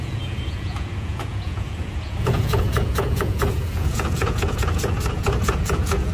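Large kitchen knife slicing through an onion and striking a wooden chopping board in quick, even strokes, about five a second, starting about two seconds in. A steady low engine-like hum runs underneath.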